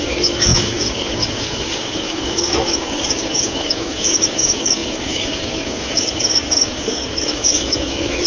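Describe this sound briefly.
Steady, pulsing high-pitched insect trilling, crickets or similar, with short faint chirps coming and going above the background.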